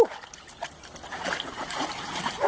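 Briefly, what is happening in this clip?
Dogs wading and splashing in a plastic kiddie pool, water sloshing, with a few short dog whimpers.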